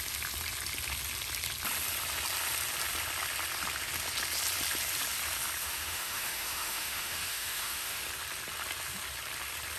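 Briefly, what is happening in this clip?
Food frying in a hot pan.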